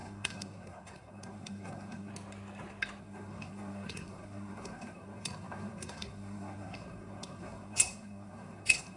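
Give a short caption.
Midea front-loading washing machine tumbling wet laundry: a steady motor hum with the drum's swish, and scattered sharp clinks of metal buttons knocking on the drum, a handful of them louder.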